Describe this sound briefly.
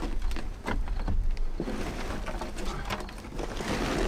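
Old, rotted car carpet and its padding being pulled up off a rusty, debris-strewn floor pan and folded over: rustling and crackling of the dry material, with scattered knocks and scrapes.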